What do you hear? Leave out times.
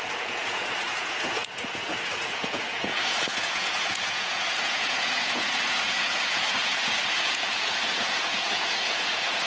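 Heljan OO gauge Class 33 model diesel locomotive running along the layout track with its train.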